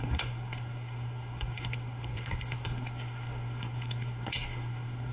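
Small clicks and light taps of plastic parts and wiring being handled, as the wire leads and a small GPS tracker unit are worked by hand. Two sharper clicks stand out, one just after the start and one near the end, over a steady low hum.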